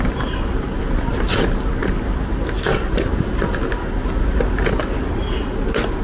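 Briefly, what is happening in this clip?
Hands tearing and crinkling the stiff cardboard-and-plastic blister pack of a knife sharpener, a steady rustle broken by a few sharp cracks.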